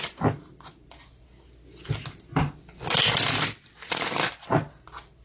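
A deck of tarot cards being shuffled in several short bursts, the longest about three seconds in.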